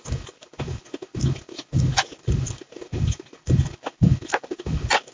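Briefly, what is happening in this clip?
Hand knitting with wooden needles.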